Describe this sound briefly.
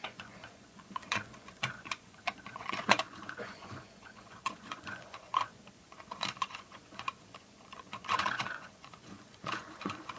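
Irregular clicks and light knocks of plastic Lego pieces being handled and fitted on a Lego Batcave set.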